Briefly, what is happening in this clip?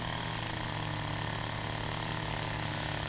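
Echo two-stroke string trimmer running at high throttle while edging a driveway.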